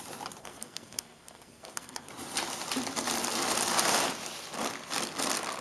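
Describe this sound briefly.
Clear plastic packaging film crinkling and rustling as a kitten clambers and paws through it in a cardboard box. It comes in irregular spells.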